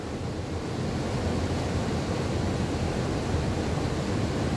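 Waterfall in a mountain canyon: a steady, even rush of falling water, a little louder after about a second.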